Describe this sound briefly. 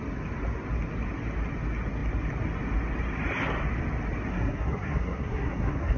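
Car interior road noise while driving: a steady low rumble of engine and tyres heard from inside the cabin.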